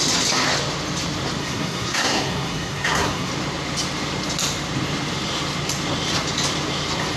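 Scattered knocks and clatter as body bags are handled and shifted in the open rear of a van, the sharpest knock about two seconds in, over a steady low background hum.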